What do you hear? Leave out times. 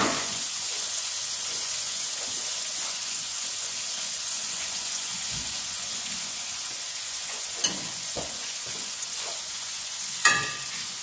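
Steaks frying in melting butter in a cast iron skillet, a steady high sizzle. A few sharp clicks break it.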